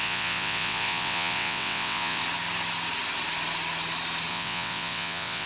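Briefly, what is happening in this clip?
Engine of a Black Shark 800 remote-controlled tracked slope mower running steadily at an even level while the machine drives and turns.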